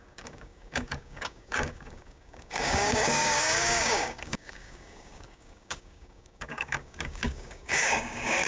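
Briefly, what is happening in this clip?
Cordless drill driver driving small screws, running in short bursts with a wavering motor whine.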